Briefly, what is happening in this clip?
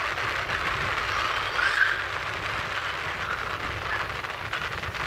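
Sea water rushing and splashing along a moving ferry's hull, a steady hiss, with wind buffeting the microphone underneath.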